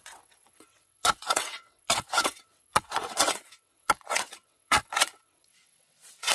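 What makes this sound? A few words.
digging tool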